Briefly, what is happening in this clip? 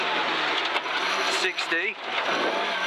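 Rally car engine running hard on a gravel stage, heard from inside the cabin over loud tyre and gravel noise.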